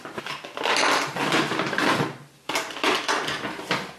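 A stiff paper shopping bag rustling and crinkling as hands rummage in it and pull products out, in two long bouts with light knocks of packaged items.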